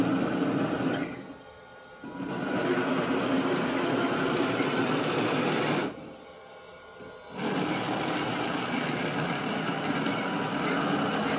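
A 3D-printed 1/9-scale RC M1A2 Abrams tank's electric drive motors and gearboxes whirring as its plastic tracks run on a wooden floor, in three runs of a few seconds each with short pauses between.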